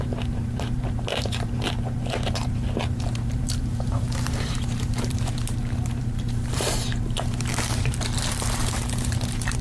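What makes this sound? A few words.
eating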